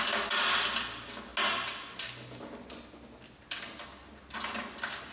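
Scattered sharp metal clicks and clinks of a washer and nut being fitted onto a bolt inside a bulk candy vending machine's cabinet, the loudest about half a second in.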